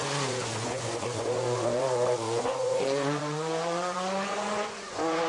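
Group B rally car engine revving hard, its pitch climbing steadily under acceleration. About five seconds in there is a brief lift, and then it pulls again.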